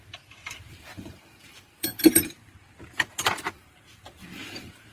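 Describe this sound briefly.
Irregular metallic clicks and clinks of hand tools and engine parts being handled.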